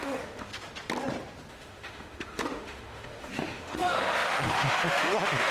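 Tennis ball struck back and forth by rackets on a clay court, several sharp hits about a second apart, then the crowd erupts in loud cheering and applause with shouts about three and a half seconds in as the point ends.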